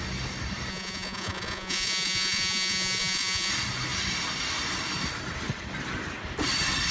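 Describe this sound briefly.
Railroad tank cars rolling past close by: a steady rumble of steel wheels on rail.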